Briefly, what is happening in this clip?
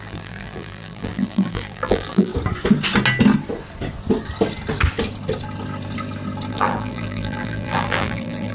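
Water trickling and splashing in a reef aquarium's sump, over a steady low hum.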